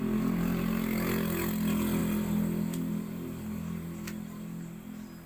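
Rewound single-phase capacitor electric motor running on a test, giving a steady mains hum that eases off after about three seconds, with two sharp clicks.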